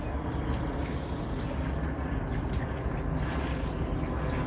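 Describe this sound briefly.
A boat engine running with a steady low hum.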